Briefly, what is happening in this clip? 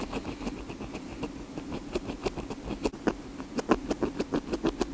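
Bamboo ear pick scratching quickly against a wired earbud.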